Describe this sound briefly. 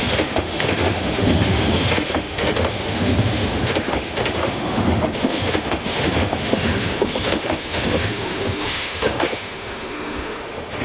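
Wheels of a long rake of passenger coaches rolling past on jointed track: a steady rumble with a rapid clickety-clack over the rail joints and a high-pitched squeal at times.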